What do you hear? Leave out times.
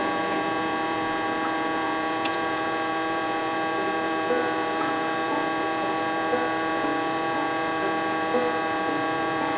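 Small unipolar stepper motor running steadily under its driver, giving a steady buzzing whine of many tones from its rapid stepping.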